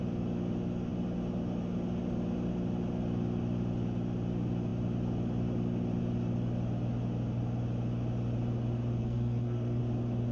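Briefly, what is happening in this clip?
The twin piston engines of a Cessna 310Q running steadily in flight, heard inside the cabin as an even drone with a few low steady tones.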